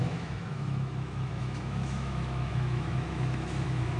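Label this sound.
motorcycle engine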